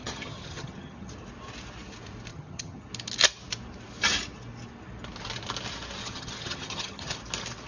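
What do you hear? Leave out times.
Dry spaghetti noodles being snapped in half and dropped into a pot: a run of irregular clicks and crackles.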